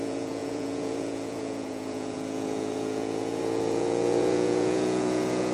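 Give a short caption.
KTM 990 SMR V-twin with a Leo Vince exhaust under hard acceleration on the open road.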